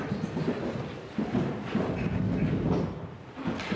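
A man's low, muffled voice praying aloud close to the lectern microphone, heavy in the bass, with a brief lull near the end.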